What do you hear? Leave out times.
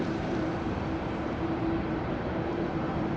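Airbus A330-300 airliner's jet engines running steadily: a constant whine over a steady rush of noise.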